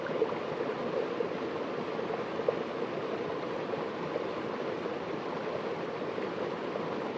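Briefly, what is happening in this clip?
Small forest stream cascading over rocks: a steady rush and splash of falling water, with a few brief louder splashes.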